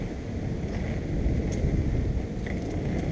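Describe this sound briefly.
Skate wheels rolling steadily over an asphalt path, a continuous low rumble, with wind buffeting the microphone.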